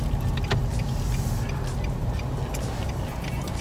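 Steady low rumble of an idling car heard inside its cabin, with a faint click about three-quarters of a second in.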